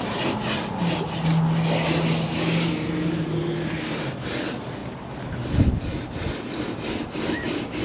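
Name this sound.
sponge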